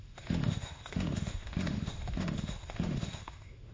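Gas chainsaw being pull-started, about five quick pulls on the starter cord, each spinning the engine over with a falling whir. The engine turns over but does not catch.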